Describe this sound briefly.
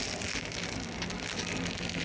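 Hot oil sizzling and crackling steadily as filled bread rolls deep-fry.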